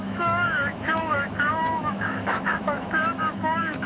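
A man speaking over a telephone line in a high, wavering, whining voice, with a steady low hum underneath.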